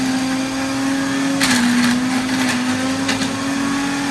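Electric blender with a small grinder jar running, grinding a dry paste of garlic, bird's eye chilies and dried shrimp. The motor hum dips briefly about a second in, with a few knocks from the jar. The mix is hard to grind because there is no liquid in it.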